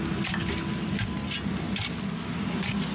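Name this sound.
shovel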